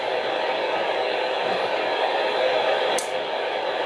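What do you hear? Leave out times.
Kenwood TM-241E 2 m FM transceiver's speaker playing a steady 1 kHz test tone in receiver hiss, the hiss growing as the test signal is stepped down toward about −110 dBm, near the limit of the receiver's sensitivity.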